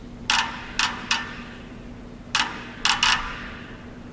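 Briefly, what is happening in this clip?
Wooden board with metal fittings creaking and clicking under a dancer's shifting weight, picked up and amplified.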